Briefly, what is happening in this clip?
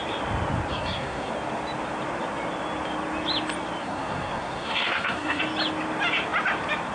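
Birds chirping and calling, many short scattered calls over a steady background hiss.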